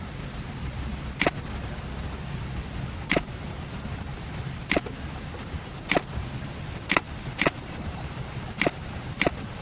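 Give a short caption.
Computer mouse button clicking.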